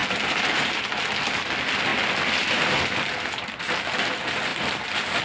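Thin black plastic bag rustling and crinkling as hands handle it and gather it at the top, a continuous crackly rustle with a louder crackle about two and a half seconds in.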